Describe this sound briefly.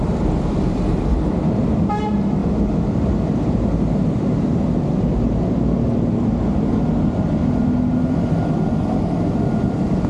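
Muddy rainwater draining through a cleared culvert, a steady rushing noise, with rain falling on the flooded road.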